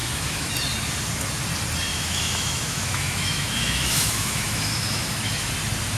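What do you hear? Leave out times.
Outdoor background: a steady low rumble with short, high chirps scattered through it.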